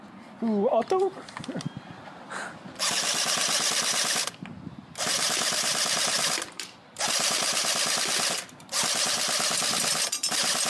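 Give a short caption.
Airsoft SCAR-H replica firing full-auto.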